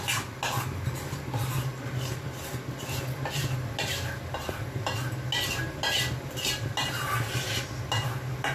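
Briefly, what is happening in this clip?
Metal spoon scraping and tapping against a steel bowl and pan while pouring and spreading dhokla batter.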